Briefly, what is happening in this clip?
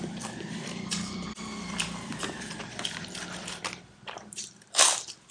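Close-up eating sounds: chewing mouthfuls of chana-chole curry and rice.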